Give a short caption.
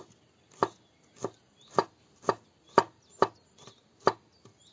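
Chef's knife chopping garlic cloves on a wooden cutting board: a few separate cuts.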